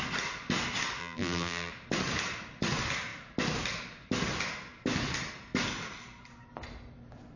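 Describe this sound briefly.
Spring pogo stick bouncing repeatedly on a hard floor, each landing a sharp metallic clank with a short ring as the spring compresses, the spring bottoming out on some landings.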